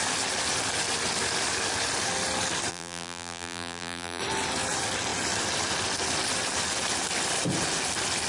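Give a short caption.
Meat and vegetable stew sizzling steadily in a steel pot over low heat, with a couple of light knocks of a cooking utensil against the pot.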